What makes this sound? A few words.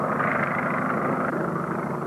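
airplane engine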